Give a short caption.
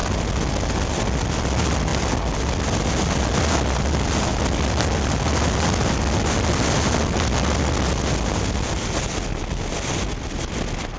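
Vintage Fiat race car's engine running at racing speed, heard from inside the cockpit with heavy wind buffeting on the microphone. The engine note rises and falls faintly under the wind.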